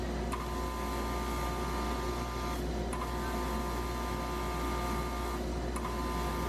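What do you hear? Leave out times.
Comco MicroBlaster air-abrasive pen blasting a fossil inside a ProCenter cabinet: a steady hiss over the cabinet's low hum.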